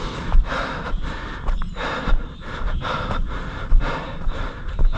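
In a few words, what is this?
breathing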